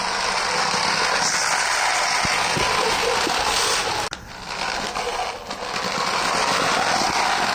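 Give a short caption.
Two-channel remote-control toy car driving forward and back over a carpet mat, its small electric motor and plastic gears whirring.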